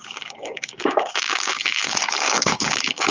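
A trading-card pack's shiny wrapper being torn open and crinkled by hand. It makes a dense, irregular crackle that grows louder after about a second.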